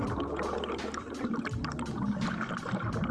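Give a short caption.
Underwater scuba bubbles: a diver's exhaled air bubbling and gurgling past the camera, with many small pops and a low hum that stops and starts.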